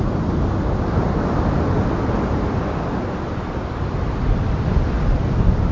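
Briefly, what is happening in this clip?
Surf with wind.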